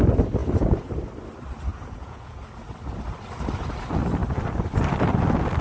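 Road and engine rumble inside a moving Toyota van, with wind buffeting the microphone. It quietens for a couple of seconds midway, then grows louder again.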